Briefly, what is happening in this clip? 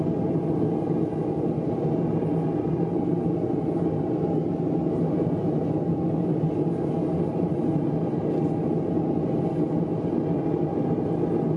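Homemade pipe propane burner firing into an ammo can forge, a steady low rushing roar of the gas flame that holds even throughout.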